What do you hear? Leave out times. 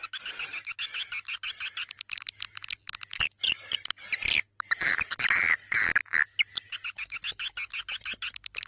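Swiftlet lure sound track (a 'tarik senja' dusk call for drawing swiftlets into a nest house): dense, continuous twittering chirps and rapid chattering trills from many overlapping swiftlet calls.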